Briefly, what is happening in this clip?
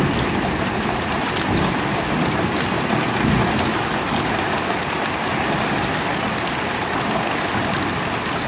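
Steady rain falling: an even hiss of rain with scattered ticks of drops striking nearby surfaces.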